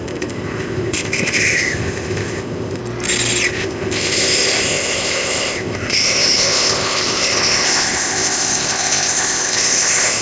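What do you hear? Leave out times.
Breville Barista Express steam wand venting: a few short spurts of hiss as it starts.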